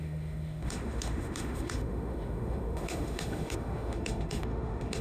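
A series of sharp clicks in three short runs, about three a second, from a mini hand pump being worked on the valve of a flat bicycle tyre.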